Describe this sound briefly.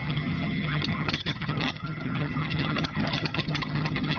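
Muffled underwater rumble and rushing picked up by a GoPro inside its waterproof housing as it hangs on its line, with frequent clicks and knocks against the housing.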